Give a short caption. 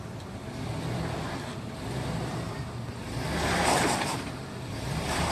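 Pickup truck engine running with a steady low hum.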